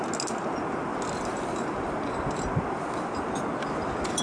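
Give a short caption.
Metal climbing gear (carabiners and quickdraws on a climber's harness) clinking and jangling in scattered bursts as the climber moves, over a steady background hiss.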